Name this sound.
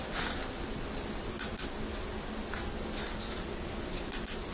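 computer mouse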